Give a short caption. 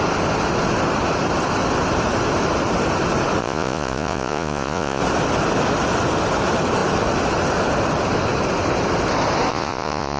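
Steady rush of water pouring over a river spillway.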